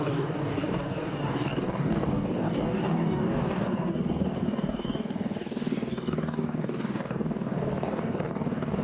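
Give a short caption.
PZL W-3A Sokol twin-turbine helicopter flying a display, its main rotor beating and its turbine whine shifting up and down in pitch as it manoeuvres and passes.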